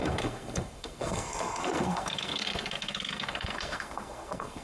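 Old plastic-tanked radiator from a 2007 BMW 328i being lifted up out of its mounts in the engine bay: light plastic knocks and clicks, with a stretch of quick scraping rattles around the middle.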